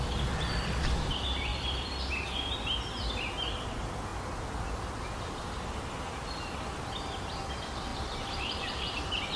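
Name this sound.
birds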